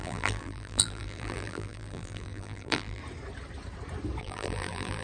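Steady wind and sea noise aboard a small boat on open water, with three sharp clicks about a half, one and three seconds in.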